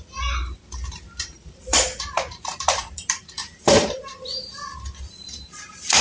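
Black tripod stand being unfolded and set up on a tile floor: scattered sharp clicks and knocks from its legs and fittings, with the loudest knock near the end.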